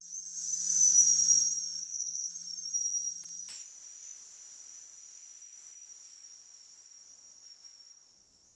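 A high-pitched ringing tone with a slight waver swells in the first second, then fades slowly over several seconds. A faint low hum underneath stops with a sharp click about four seconds in.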